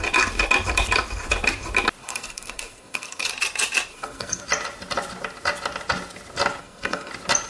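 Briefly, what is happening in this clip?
Metalworking at a bench on aluminium brackets and a steel table edge: repeated clicks, taps and clatter of metal parts and hand tools.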